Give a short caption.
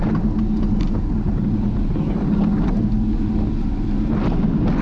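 Steady wind and road rush from riding on a bicycle, with a constant low hum and scattered clicks and rattles.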